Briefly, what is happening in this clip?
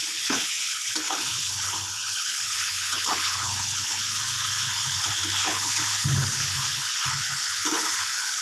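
Raw chicken pieces sizzling in hot oil and spice masala in a kadai, stirred with a spatula that knocks and scrapes against the pan many times. This is the meat being turned to coat it just after it goes into the cooked-down masala.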